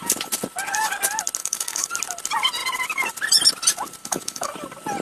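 Chickens clucking in short, repeated calls, with a few light clicks.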